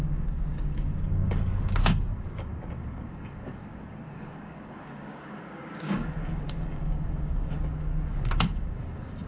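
Boat engine run up twice in short bursts of about three seconds, with a quieter lull between, while nudging the boat slowly into position. A sharp knock comes as each burst ends.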